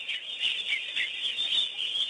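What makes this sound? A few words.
bird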